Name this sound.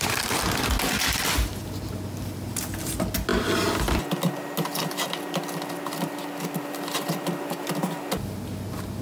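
produce bag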